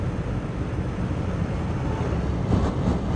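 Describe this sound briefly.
Steady road and wind rumble inside a moving car's cabin.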